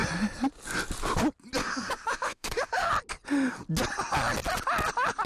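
A man panting and grunting with effort while scrambling up a steep, rough concrete embankment, his shoes scuffing and scraping on the concrete, with a loud thump near the end.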